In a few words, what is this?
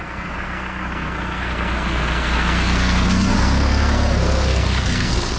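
car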